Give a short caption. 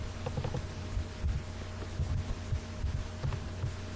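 Steady low electrical hum with irregular soft low thumps and occasional brief clicks.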